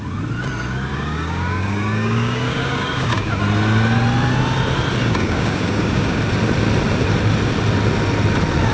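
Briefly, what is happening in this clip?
Yamaha FJR1300's inline-four engine under way on a winding road.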